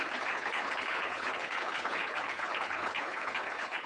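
Seated audience applauding, many hands clapping steadily.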